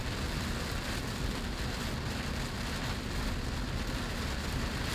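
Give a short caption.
Rain falling on a moving Chevrolet Spark, heard inside the cabin as a steady, even hiss with a faint low road and engine hum underneath.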